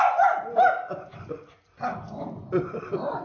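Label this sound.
dog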